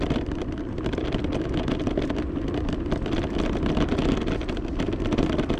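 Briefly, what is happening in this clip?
Mountain bike descending a dirt trail: steady rolling noise from the tyres and air over the camera microphone, with constant small rattles and knocks from the bike over the rough ground.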